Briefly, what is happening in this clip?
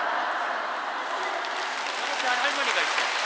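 Audience applauding steadily, with scattered voices mixed in.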